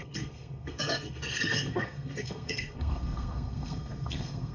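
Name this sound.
cutlery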